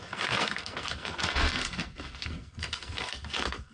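Rummaging inside a large cardboard shipping box: packaging rustling and crackling with scattered knocks, and a dull thump about one and a half seconds in.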